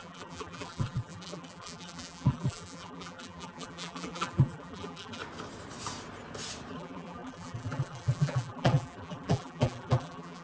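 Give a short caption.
Blending brush dabbed on an ink pad and rubbed along the edges of embossed cardstock: soft irregular taps in quick runs, with brushing rubs in between.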